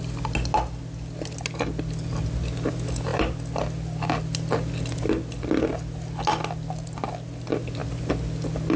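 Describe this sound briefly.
Close-miked chewing of a bite of chalk.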